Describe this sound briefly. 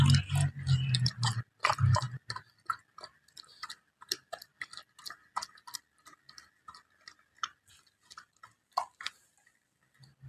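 Bully kutta dog eating from a bowl: irregular wet chewing clicks and crunches, scattered through.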